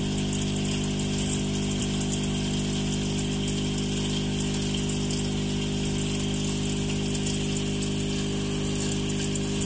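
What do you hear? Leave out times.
Aquarium filter pump running steadily: a low electric hum with a constant wash of moving water over it.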